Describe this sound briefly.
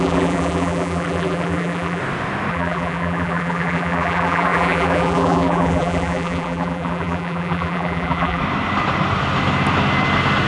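Two-car JR West KiHa 120 diesel railcar train running along the line, a steady diesel engine drone with wheel-on-rail noise, growing louder as the train approaches.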